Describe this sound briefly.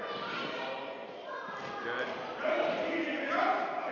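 Rubber dodgeballs bouncing and thudding on a gym floor several times, echoing in the hall, over indistinct voices.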